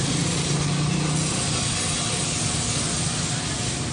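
Street noise: a steady hiss with a low engine hum that fades away about one and a half seconds in.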